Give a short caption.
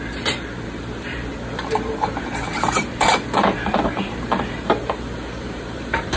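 Scattered clinks and knocks of glass canning jars and their metal lids and screw bands being handled, with a filled jar lifted and lowered into an enamel water-bath canner.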